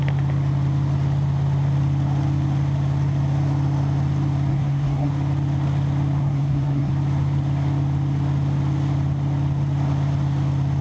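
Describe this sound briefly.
Motorboat engine running with a steady, unchanging drone at wake-surfing speed, over the rushing wash of the boat's wake.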